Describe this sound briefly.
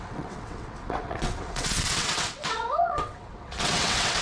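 Garden fireworks going off.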